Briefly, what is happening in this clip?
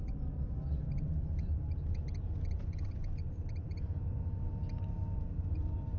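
Intercity coach heard from inside the passenger cabin while under way: a steady low rumble of engine and road noise, with faint scattered clicks of interior rattles.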